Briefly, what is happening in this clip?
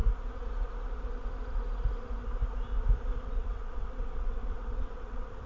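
A honeybee swarm in flight, many bees buzzing at once in a dense, steady hum, with a low rumble underneath.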